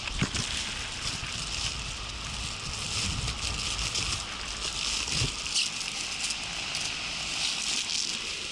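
Steady rush of heated air blown by fans through flexible plastic ducting, with crackling and rustling of the plastic duct. A low rumble of air buffeting the microphone swells between about three and five and a half seconds in.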